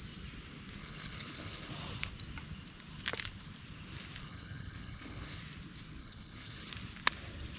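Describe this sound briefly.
An insect trilling on one steady high pitch without a break, over a low outdoor rumble, with a few sharp clicks scattered through it.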